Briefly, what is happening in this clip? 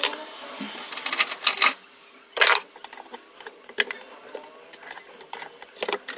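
Irregular metallic clicks, clinks and short scrapes of metal parts and hand tools being handled while an electric planer is dismantled: the blade clamp plates and blades coming off its cutter drum.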